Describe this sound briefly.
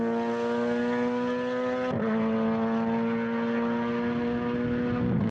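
VW Polo S2000 rally car's two-litre four-cylinder engine revving hard, its pitch rising and falling through the corners.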